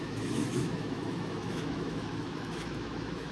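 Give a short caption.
Scale RC crawler truck's electric motor and geared drivetrain whirring steadily as it creeps forward, with a couple of light clicks.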